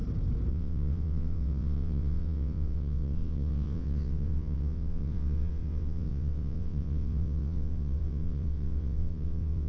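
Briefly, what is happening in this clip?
Steady low rumble of a moving car, engine and road noise heard from inside its cabin.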